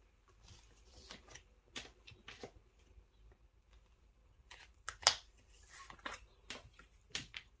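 Photocards and filler cards being handled and slid in and out of a binder's plastic pocket page: quiet scattered rustles, taps and clicks of card and plastic, with one sharper click about five seconds in.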